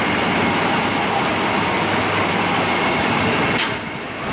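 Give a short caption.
Automatic band-saw log cutter for maxi toilet-tissue rolls running, a steady, loud mechanical noise.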